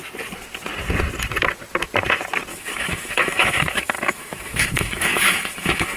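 Mountain bike rolling over a gravel road: irregular clicks and rattles from the bike over the hiss of tyres on loose gravel.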